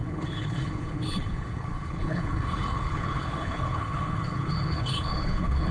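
Muffled low rumble of a Yamaha R15 V3's 155 cc single-cylinder engine riding slowly through city traffic, gradually growing louder as the bike picks up speed. A few short high beeps sound over it.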